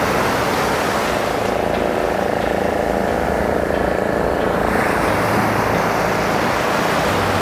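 Bay of Bengal surf breaking close by and washing up a sandy beach: a loud, steady rush of breaking waves and foam.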